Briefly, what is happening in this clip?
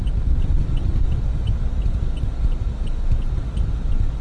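Low, steady rumble of a vehicle crawling in city traffic.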